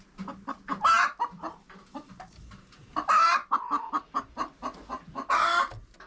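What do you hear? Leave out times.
Chickens in a coop clucking and cackling.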